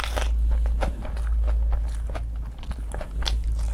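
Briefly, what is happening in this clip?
Close-miked eating: wet chewing and biting into curried meat.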